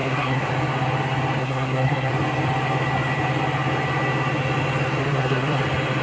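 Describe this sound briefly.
XCMG XCT60 truck crane's diesel engine running steadily while the crane lifts a steel duct section.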